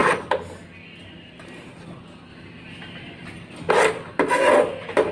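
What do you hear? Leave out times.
A kitchen knife scraping and chopping minced garlic on a plastic cutting board.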